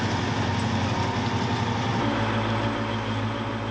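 M2 Bradley Fighting Vehicle's diesel engine idling steadily, its low note shifting about halfway through.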